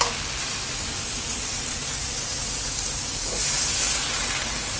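Onion and tomato masala sizzling in a hot wok, the sizzle swelling and hissing louder about three and a half seconds in as a cup of water is poured into the pan.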